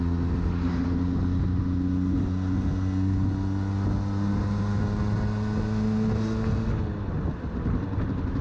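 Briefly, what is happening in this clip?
50cc Aprilia sport motorcycle's engine running on the move, its note slowly climbing under throttle.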